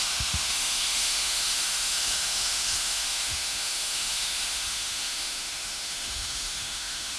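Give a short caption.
Chicken breasts basted with an oil-based glaze sizzling in a hot skillet, the meat freshly laid in the pan.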